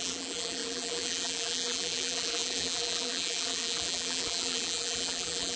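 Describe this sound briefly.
Power grinder running steadily under load, a constant motor whine with a high, rasping hiss of the abrasive working the material.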